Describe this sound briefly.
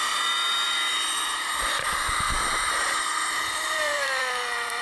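Энкор plunge router with a 25.4 mm cove bit cutting a groove into an aerated concrete block. Its high motor whine dips in pitch and comes back up again and again as it cuts.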